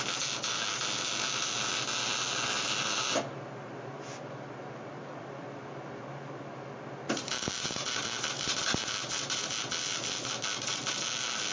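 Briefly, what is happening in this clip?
Arc welder stitch-welding a repair into a steel baler rail.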